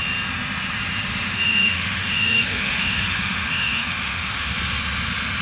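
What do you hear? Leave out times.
Claas Jaguar 970 forage harvester at work chopping maize, its MAN V8 engine running under load as a steady heavy drone. The sound eases off slowly over the span.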